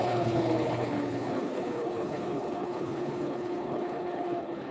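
Shaper switched off and winding down: its whine falls steadily in pitch as the spindle and heavy cutter coast, and a low hum cuts out about one and a half seconds in.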